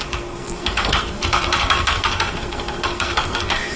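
Computer keyboard typing: scattered, irregular keystrokes.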